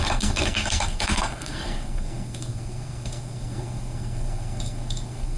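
Typing on a computer keyboard: a quick run of keystrokes in the first second and a half, then a few scattered taps. A steady low hum sits underneath.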